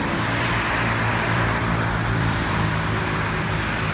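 Jet airliner engines on the takeoff roll, heard from a distance as a steady roar with a low hum beneath it.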